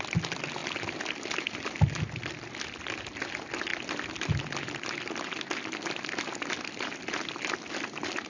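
An audience claps steadily and evenly throughout, with a few dull low thumps about a half, two, and four and a half seconds in.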